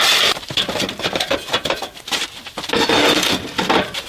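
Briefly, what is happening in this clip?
Intermittent handling noises on a steel frame: short bursts of knocks, rustles and scrapes with silent breaks between them.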